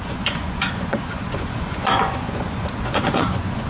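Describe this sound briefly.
Irregular metallic clicks and knocks of hand tools and parts being worked on the starter of a Kawasaki FS691V mower engine, over a steady background hiss.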